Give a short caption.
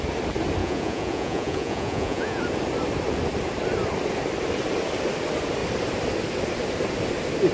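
North Sea surf breaking and washing up over the sand, a steady rushing wash, with the sea running high on a rising tide.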